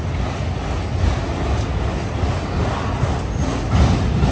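Union Pacific freight train of autorack cars rolling past: a steady low rumble of steel wheels on rail with some rattling and clatter from the cars.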